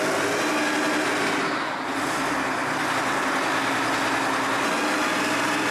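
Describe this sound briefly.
Engine of an M113 armoured personnel carrier, a diesel of the kind used in combine harvesters, running steadily with its speed drifting slightly.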